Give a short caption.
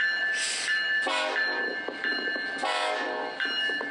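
Freight cars rolling on steel rails with steel wheels squealing.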